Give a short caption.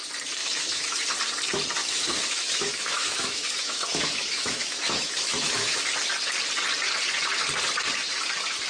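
Green chillies frying in hot oil in a stainless steel kadhai: a steady sizzle with scattered pops and crackles.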